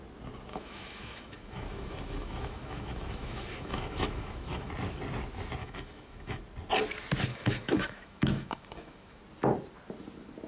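Edge beveler shaving the edge of a leather piece, a soft steady scraping. About seven seconds in, a run of sharp clicks and knocks follows, the loudest two near the end.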